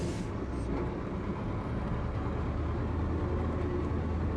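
Ural truck's engine running steadily while fording a fast river, heard from inside the cab, with a steady low drone. A short hiss sounds right at the start.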